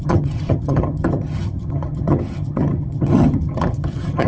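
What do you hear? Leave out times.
Pipe wrench working the DEF filter housing cap on a Volvo VNL semi truck's DEF pump: irregular clicks and knocks of metal on the housing, over a steady low rumble.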